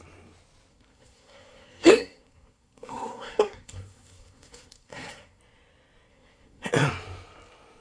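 A man hiccuping in a series of short, sharp, separate bursts, the loudest about two seconds in and a longer, breathier one near the end. The hiccups are a reaction to the extremely hot One Chip Challenge chip he has just eaten.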